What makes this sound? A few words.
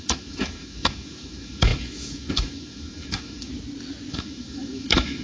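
tapping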